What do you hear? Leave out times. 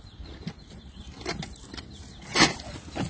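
Cast net being swung and thrown from a wooden boat: sharp swishes and knocks as it is swung.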